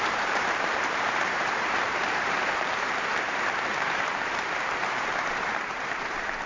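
Audience applauding, a steady even clapping that dies down near the end.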